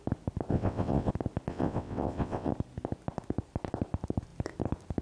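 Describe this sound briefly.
Fingernails and fingertips tapping quickly and irregularly on a round cork board held right up to the microphones.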